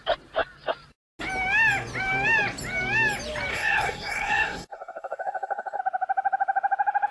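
A peacock calling, a series of about five loud arched cries, each rising and falling in pitch. Just before it, a short run of sharp pulsed calls at about four a second. After it, a steady pulsing tone that slowly rises in pitch takes over.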